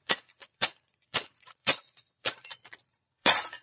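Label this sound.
metal parts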